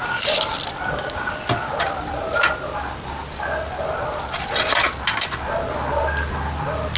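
Scattered light clicks and taps of a film-wrapped aluminium profile and a tape measure being handled on a wooden tabletop, about half a dozen in all.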